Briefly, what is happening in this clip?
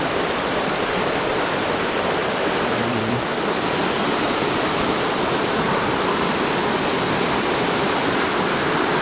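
Small cascade on a rocky mountain headwater stream pouring into a pool: a steady rush of water.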